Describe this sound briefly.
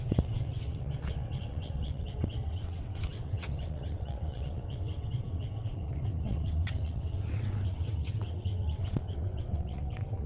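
Outdoor ambience: a low steady rumble with scattered light clicks and faint bird chirps.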